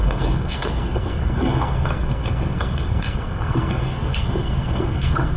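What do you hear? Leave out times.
Close mouth sounds of eating soft, syrupy rasmalai from a spoon: wet chewing with scattered sharp lip smacks, over a steady low hum.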